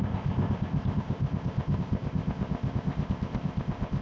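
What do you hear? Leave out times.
Small single-cylinder boat engine running steadily at low revs, with an even, rapid chugging beat.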